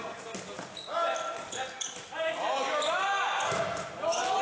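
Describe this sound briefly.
A handball bouncing repeatedly on an indoor court floor, with voices calling throughout, echoing in a large sports hall.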